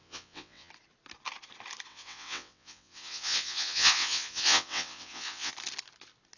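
A trading card pack's foil wrapper being torn open and crinkled by hand. Scattered crackles begin less than half a second in, build to dense crinkling about halfway through, and fade near the end.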